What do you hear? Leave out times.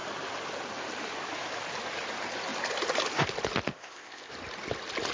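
Shallow creek running over rocks.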